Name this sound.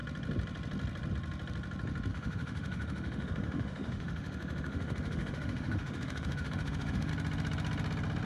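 walking tractor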